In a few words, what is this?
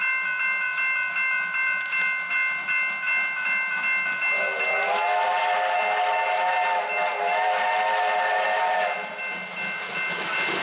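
steam whistle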